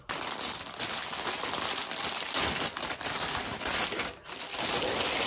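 Plastic courier bag being handled and pulled open by hand: continuous crinkling and rustling, with two sharper, louder crackles about two and a half and four seconds in.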